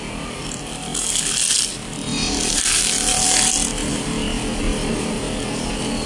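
Crispy lachha paratha, a flaky layered flatbread, crackling and rustling as hands crush and pull it apart, in three short bursts over a faint steady background hum.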